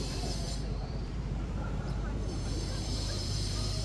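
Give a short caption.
Outdoor promenade ambience: faint, indistinct voices of passers-by over a steady low hum.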